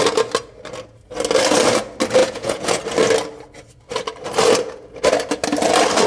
Sound effects > Objects / House appliances
rotating a metal box with metallic objects inside
Rotating a rusty, metallic tea box, with smaller metallic objects inside. Recorded with Zoom H2.